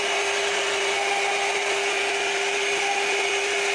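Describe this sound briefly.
CNC router spindle running with a steady whine as its bit carves a floral relief into a wooden board, the cutter rasping through the wood.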